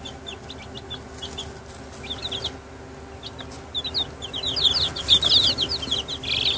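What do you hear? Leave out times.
Four-day-old chicks peeping.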